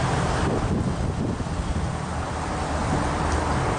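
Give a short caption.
Road traffic running continuously, with vehicle engines humming low as cars go by; the noise eases off briefly a few times and builds again as more vehicles pass.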